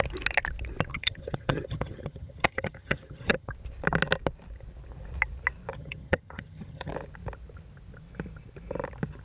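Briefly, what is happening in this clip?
Muffled underwater rumble of river current heard through a submerged camera's waterproof housing.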